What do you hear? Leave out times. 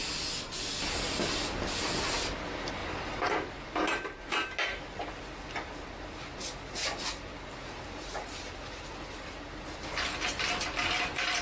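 Metal fabrication work: scattered clanks and knocks of steel parts being handled.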